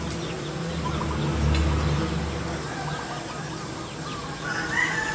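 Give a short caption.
Domestic chickens clucking and calling.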